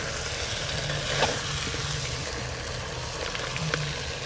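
Spiced country chicken and potatoes sizzling in mustard oil in a clay pot, stirred with a metal ladle that scrapes lightly a couple of times. The masala is cooked down dry (the kosha stage), ready for water.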